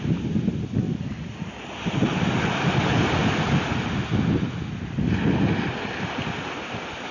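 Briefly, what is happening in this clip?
Wind buffeting the microphone in irregular gusts, over the hiss of sea waves washing in and out.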